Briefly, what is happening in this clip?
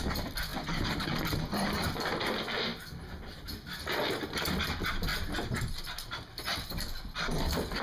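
An excited beagle tearing around the house, making dog sounds amid a run of irregular knocks, thumps and scuffles from its scrambling paws and rough play.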